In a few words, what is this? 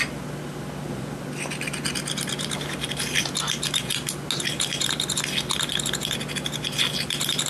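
slime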